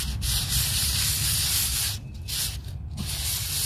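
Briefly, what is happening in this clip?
Glazed steel clutch plate from a Kawasaki ZX-10R rubbed by hand over 80-grit sandpaper on a flat stone, scraping to cut the glaze off and leave a cross-hatch.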